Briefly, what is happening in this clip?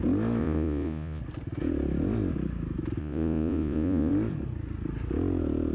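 Dirt bike engine revving up and down continuously as it is ridden hard along a rough trail, with clatter from the bike over the uneven ground.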